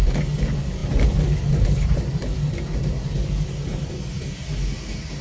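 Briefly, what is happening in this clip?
Low, steady rumble of a car's engine and tyres heard from inside the cabin as the car drives slowly.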